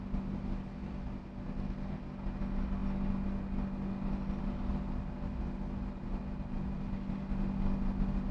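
A steady mechanical hum with a strong low tone and fainter higher tones over a low rumble, like engine or machinery noise in the background, with two faint ticks near the end.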